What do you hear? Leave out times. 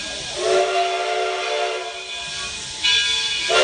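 Steam locomotive whistle blowing four blasts, the first the longest, as the train pulls away, over a steady hiss of steam venting from the cylinders.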